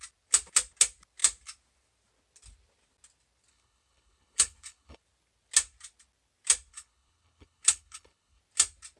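Staple gun firing staples through fabric into a wooden frame: a series of sharp snaps, several in quick succession at first, then about one a second.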